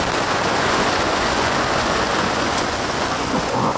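Steady rain falling on a parasol canopy overhead, an even hiss with scattered drop ticks, easing a little near the end.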